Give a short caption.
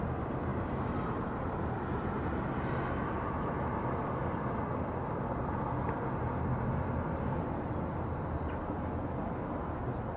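Steady outdoor town ambience: a low, even rumble like distant traffic.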